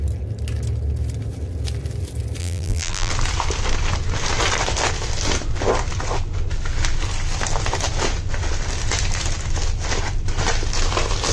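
Bubble wrap crinkling and rustling as it is pulled off a glass bottle, getting louder and denser about two and a half seconds in, with a sharp knock near the end.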